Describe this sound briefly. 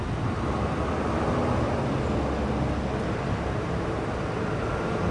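Steady road traffic noise from engines and tyres of passing vehicles, swelling a few times as vehicles go by.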